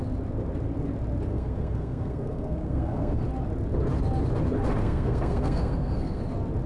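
Volvo B12BLE bus with its DH12E diesel engine running on the move, heard from the driver's seat as a steady low drone of engine and road noise. It grows louder and fuller for a couple of seconds from about four seconds in, with a few faint short squeaks.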